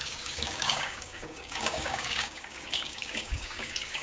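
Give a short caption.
Water running from a kitchen tap into a sink, unevenly, with scattered small clicks and knocks.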